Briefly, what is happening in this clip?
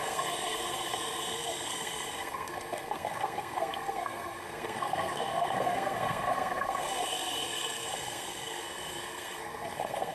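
Scuba diver breathing through a regulator, heard underwater.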